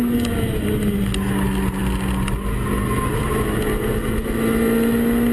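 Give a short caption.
Race car engines heard from inside the cabin.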